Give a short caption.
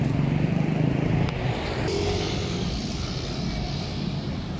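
City road traffic.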